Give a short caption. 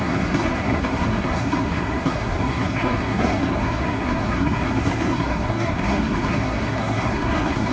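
Engine of the hydraulic pile-driving rig idling steadily, a constant low drone with a few steady high tones over it, while the steel H-pile stands still.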